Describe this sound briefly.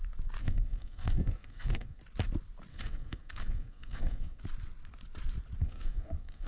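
Footsteps on a dry, stony dirt track.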